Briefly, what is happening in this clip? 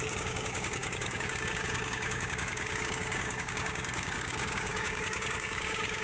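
Wooden fishing boat's engine running steadily as the boat travels at sea, a fast even chugging under a rush of water along the hull.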